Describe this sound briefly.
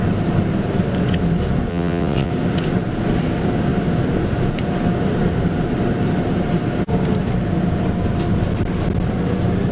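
Scania K280UB bus heard from inside the passenger cabin while under way: its 9.3-litre five-cylinder Scania DC9 diesel running with drivetrain and road noise, a steady whine, and whining tones that rise and fall gently with road speed, plus a few light rattles.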